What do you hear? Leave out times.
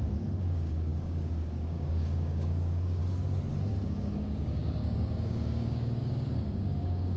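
BredaMenarinibus M240LS city bus heard from inside the passenger cabin while driving: the engine running under load, its note rising and falling with speed, with whines gliding up as it accelerates.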